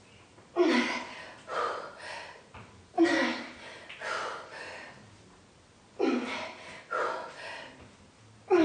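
A woman breathing hard from exertion: about seven sharp, forceful breaths, mostly in pairs every two to three seconds, in time with her weighted side-lunge and curtsy-lunge reps.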